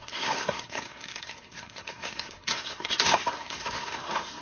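Wrapping being crinkled and rustled by hand, an irregular crackle with many small sharp clicks, as a jewelry piece is unwrapped and handled.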